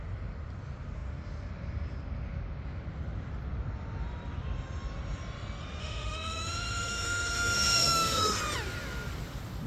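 High-pitched electric whine of the Cozy RC M950 speedboat's RocketRC 4092 1520kV brushless motor and prop at full speed, growing louder as the boat approaches over a steady low rumble. The whine peaks about seven and a half seconds in, then its pitch drops sharply as the boat passes.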